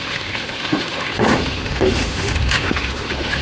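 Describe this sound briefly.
Fish deep-frying in a wok of hot oil, a steady sizzle.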